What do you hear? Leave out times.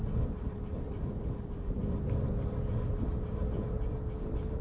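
Road traffic over a heavy low rumble.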